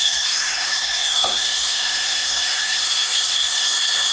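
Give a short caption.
Electric drill running steadily with a high whine, spinning the oil pump drive of a rebuilt Volvo B230 redblock engine through a socket and extension to prime it and build oil pressure.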